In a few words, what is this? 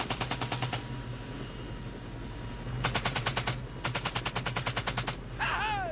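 machine gun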